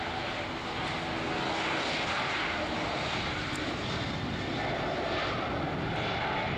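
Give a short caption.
Boeing 737-800's twin CFM56-7B turbofans at takeoff thrust as the jet rolls down the runway and climbs away.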